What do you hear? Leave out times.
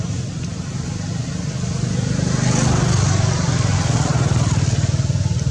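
Road traffic.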